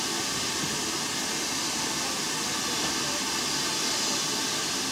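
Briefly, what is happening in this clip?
British Railways Standard 9F steam locomotive at a standstill, hissing steam steadily.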